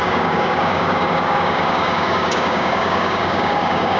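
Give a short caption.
ConRail hump locomotive's diesel engine running steadily as the set moves a cut of boxcars, with a few faint clicks over it.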